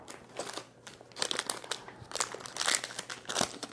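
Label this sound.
plastic packaging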